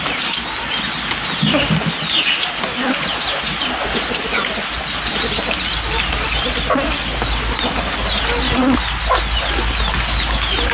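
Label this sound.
rooster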